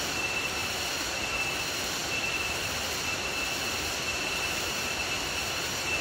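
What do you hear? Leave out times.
Forest insects droning: a steady high-pitched whine with a faint, slow pulsing.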